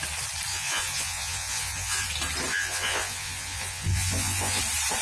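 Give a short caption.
Chopped onion, garlic, ginger and green chilli sizzling as they hit hot oil tempered with cumin and mustard seeds in a kadhai, with scattered small clicks as the spoon stirs.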